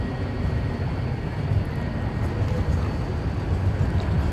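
Tram rolling past on street tracks: a steady low rumble with city traffic noise behind it.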